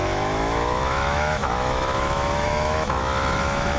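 Sportbike engine accelerating hard, its pitch climbing steadily, with two quick upshifts about one and a half and three seconds in, each a brief dip before the climb resumes.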